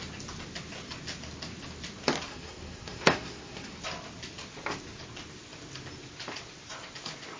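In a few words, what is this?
rain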